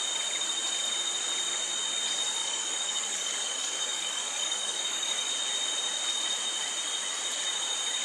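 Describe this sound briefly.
Steady, high-pitched chorus of insects: a continuous drone holding several shrill tones at once, unchanging throughout.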